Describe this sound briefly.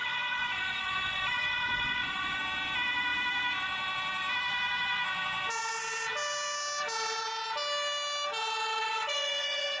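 Two-tone sirens of several Dutch fire engines sounding together, their alternating high and low notes overlapping.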